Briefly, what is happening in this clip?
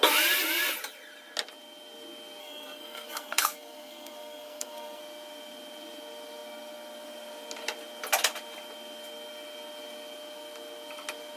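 Workshop machine humming steadily.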